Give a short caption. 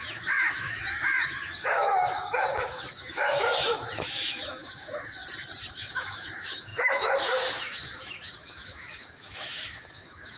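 Outdoor birdsong: small birds chirping throughout.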